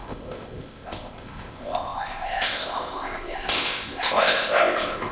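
Two sharp crack-like sword strikes about a second apart in a HEMA sword bout, among short raised shouts.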